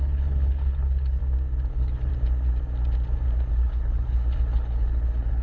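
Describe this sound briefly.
Exhaust note of a 2009 Chevrolet Cobalt SS's turbocharged 2.0-litre four-cylinder through a TurboXS RFL exhaust and catless downpipe, heard from outside the moving car.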